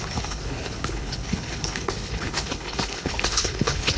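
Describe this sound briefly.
Hooves of horses walking on a dirt and mud trail.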